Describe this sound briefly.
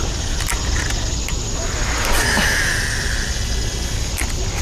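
A cast with a Shimano Antares DC baitcasting reel.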